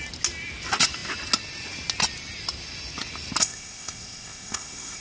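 Camping gear being handled: a padded case rustles and gives a series of short sharp clicks and taps, the loudest about half a second in.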